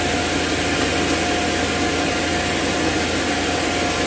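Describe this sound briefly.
A steady rushing noise, like a blower or burner running.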